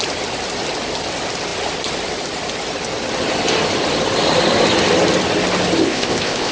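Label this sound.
rain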